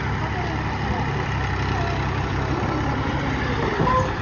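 Massey Ferguson 241 DI tractor's three-cylinder diesel engine idling steadily, with a brief louder sound about four seconds in.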